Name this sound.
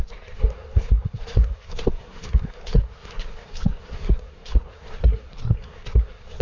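footsteps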